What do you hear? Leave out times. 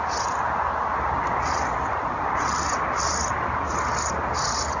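Fledgling songbird begging.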